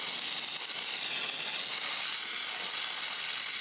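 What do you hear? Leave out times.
Gas torch flame burning with a steady hiss against an aluminium alloy wheel rim, heating the dented lip so it can be straightened without cracking.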